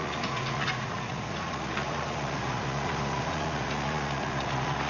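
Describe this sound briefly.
Deutz-Fahr tractor's diesel engine and exhaust running steadily under load as it pulls a stubble cultivator through the field, with a few brief clicks. The sound slowly fades as the tractor moves away.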